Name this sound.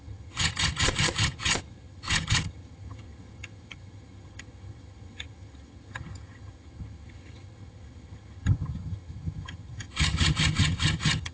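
airsoft gun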